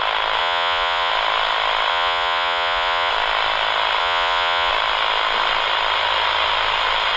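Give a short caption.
Handheld AM radio giving out a steady hiss of static. The buzzing interference picked up from the robot lawnmower's boundary wire has died away here, the sign that the border cable is broken near this spot.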